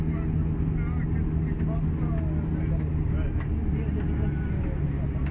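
Steady low engine drone and road noise heard from inside a moving vehicle, with indistinct voices and small rattles over it.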